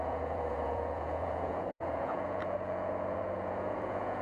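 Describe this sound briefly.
Unimog-ZIL off-road truck's engine running under load as the truck churns through deep mud.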